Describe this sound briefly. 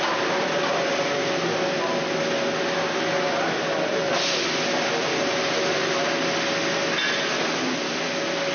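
Footwear factory floor noise.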